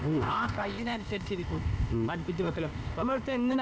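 A man speaking, with a low steady rumble underneath.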